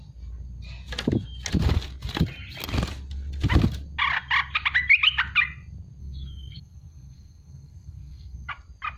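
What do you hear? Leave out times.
Olive-winged bulbul calling: a short burst of chirps.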